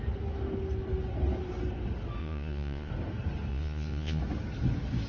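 Sobu Line local commuter electric train slowing to a stop at a platform, heard from inside the car: a low rumble, with a steady motor tone that fades out in the first couple of seconds and a brief sharp click about four seconds in.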